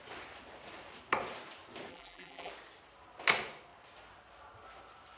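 Steel-tip darts thudding into a Bull's Focus II bristle dartboard, three sharp hits about two seconds apart, one per throw, the last right at the end.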